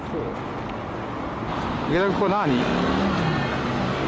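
City road traffic, cars running and passing, heard as a steady wash of noise. A brief voice cuts in about halfway, followed by a low steady hum.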